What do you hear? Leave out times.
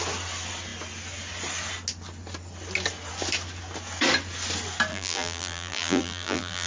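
Irregular knocks, clatters and rustling as household recyclables (plastic, cans and bottles) are handled and sorted, over a steady low hum.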